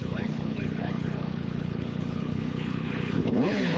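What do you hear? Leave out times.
Motorcycle engine idling steadily in traffic.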